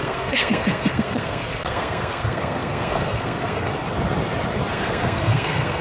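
Small waves lapping and breaking on a sandy lake shore, with wind on the microphone. About half a second to a second in, a quick run of short pitched sounds.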